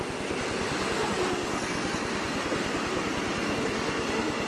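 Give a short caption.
Freight cars of a Southern Pacific train rolling past close by: the steady noise of steel wheels running on the rails, loud and unbroken throughout.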